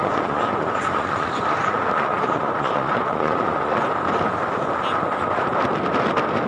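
Steady wind rush on the microphone of a moving motorcycle, mixed with the motorcycle's running noise, at an even level throughout.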